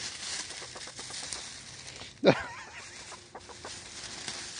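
A hen clucking once, sharply and much louder than the rest, about halfway through, while dry oak leaves crackle and rustle faintly under her as she shifts.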